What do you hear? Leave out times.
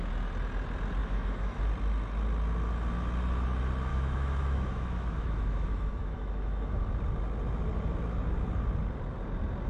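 A car driving along a city street.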